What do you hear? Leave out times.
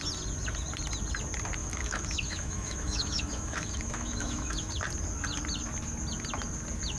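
A group of serama, rosecomb and Siamese bantam chicks peeping, many short falling chirps in quick succession, over a steady high whine.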